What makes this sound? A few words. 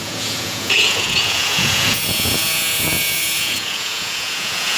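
power tool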